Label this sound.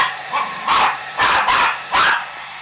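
dog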